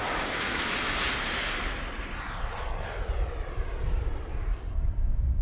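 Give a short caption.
Small turbine jet engine of a radio-controlled Aermacchi MB-339 model at full power on its takeoff run.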